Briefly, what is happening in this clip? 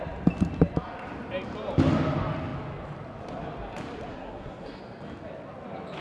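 Dodgeballs being thrown, smacking and bouncing on a hardwood gym floor.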